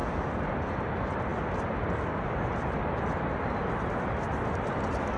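Steady roar of Niagara's American Falls: a dense, even rumble of falling water, heaviest in the low end.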